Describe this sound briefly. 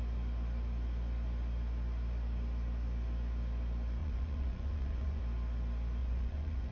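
A steady low hum with a deep rumble beneath it, unchanging throughout, with no distinct knocks or voices over it.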